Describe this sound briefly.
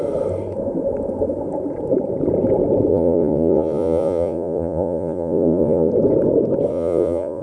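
Muffled underwater rushing and gurgling picked up by a camera held below the surface.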